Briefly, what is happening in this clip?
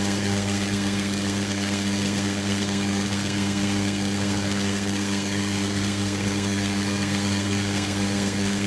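Metal lathe running at a steady speed while boring out a compressor pressure-switch outlet: a constant motor hum with a few evenly spaced overtones, unchanging throughout.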